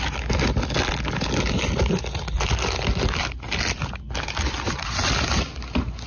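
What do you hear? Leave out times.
A packaging bag being torn open and crumpled by hand, giving a continuous run of crinkling and crackling.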